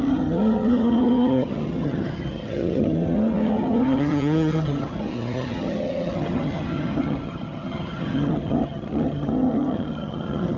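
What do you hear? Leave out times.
Motocross dirt bike engine heard from on board, revving hard and easing off again and again as the rider works the throttle and gears.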